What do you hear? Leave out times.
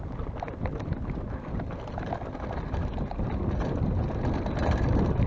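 Mountain bike rolling over a loose, rocky dirt track: tyres crunching on stones and the bike rattling with many small knocks, with wind rumble on the microphone.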